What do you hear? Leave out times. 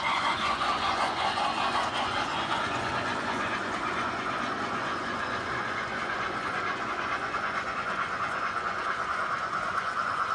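Lionel standard-gauge tinplate toy trains running on three-rail track: a steady clattering rumble of metal wheels over the rails.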